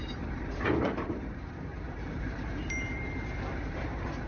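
Steady low background rumble with a short louder noise about a second in, then a single clear ringing tone, like a chime, that starts sharply near the end and rings on for about a second.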